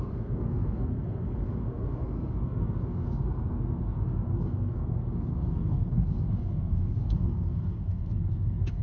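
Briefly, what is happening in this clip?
Steady low rumble of a truck being driven, engine and road noise heard from inside the cab.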